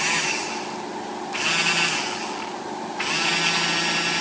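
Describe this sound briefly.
Homemade mini drill built on a DPM-25-N3-01 DC motor with a brass collet chuck, running free with no load.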